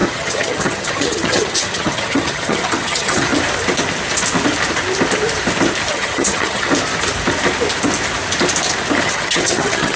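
Hail mixed with rain falling on a wet concrete patio and bare soil: a steady patter dotted with many sharp, irregular ticks of pellets striking.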